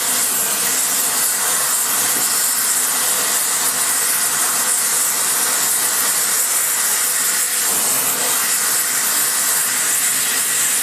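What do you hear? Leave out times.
Flame of a cast iron spray-welding torch hissing steadily while preheating a cylinder head's combustion chamber before spray welding.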